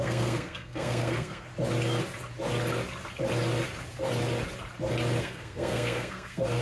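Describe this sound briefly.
Whirlpool WTW4816 top-load washer agitating a load in water during its wash cycle.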